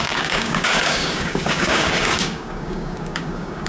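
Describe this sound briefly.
Hands handling small metal screw-in tire studs and the impact driver's magnetic socket.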